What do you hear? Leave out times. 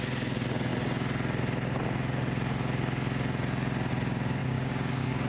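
Snowmobile engine running steadily under way, a constant even drone with a rushing hiss over it.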